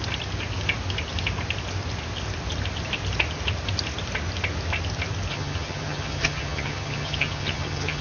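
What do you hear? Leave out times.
Cat lapping water from a bowl.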